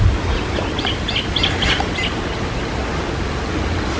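A small bird chirping: a quick run of about six short, high chirps between one and two seconds in, over a steady low outdoor rumble.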